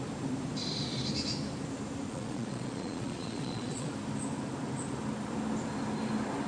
Wiesbaden, Dotzheimer Str. - 2. HH
Wiesbaden, Germany